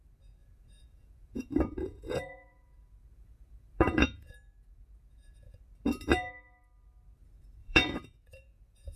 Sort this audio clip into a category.
Sound effects > Objects / House appliances